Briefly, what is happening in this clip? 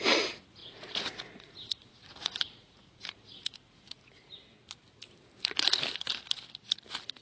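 Plastic wrapper being peeled and torn off a toy capsule ball, crinkling and tearing in irregular bursts with scattered sharp clicks.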